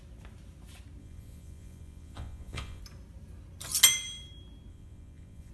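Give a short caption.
Metal clanks from a bending iron working a metal orthotic stirrup clamped in a bench vise, as the stirrup is bent.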